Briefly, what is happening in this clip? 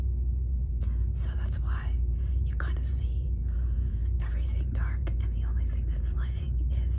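A woman whispering in unvoiced speech.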